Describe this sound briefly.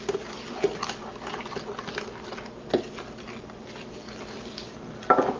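A hand-held utensil stirring a thick creamed butter-and-sugar mixture in a glass mixing bowl.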